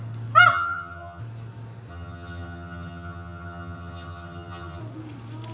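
A peacock (Indian peafowl) gives one loud, short honking call about half a second in, then a fainter one just after. A few faint clicks follow later, over a steady low hum.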